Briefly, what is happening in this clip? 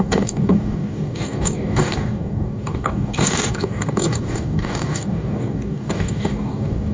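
Small plastic building bricks clicking and rattling as hands rummage through a loose pile of pieces and press bricks onto a plastic baseplate.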